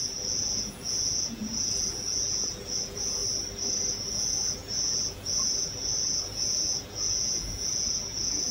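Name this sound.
cricket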